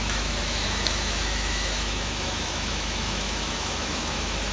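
Electric motor of an Eastman cloth drill machine running with a steady hum.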